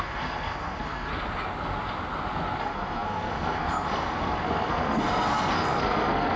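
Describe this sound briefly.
Talgo Pendular train hauled by a Renfe class 354 diesel locomotive approaching and passing.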